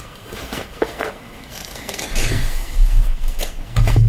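Hands handling trading-card boxes and packs: faint rustling and light clicks, then low bumps and a brief rustle from about two seconds in, with a sharper knock near the end.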